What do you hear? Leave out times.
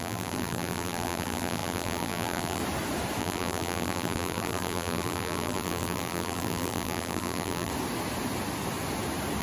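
Floodwater rushing down a swollen mountain creek: a loud, steady torrent of whitewater with no change in strength.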